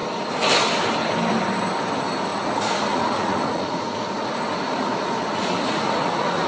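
Wrapping winding machine running: steady mechanical noise with a constant whine as its jig rotates and travels. There is a short burst of hissing noise about half a second in.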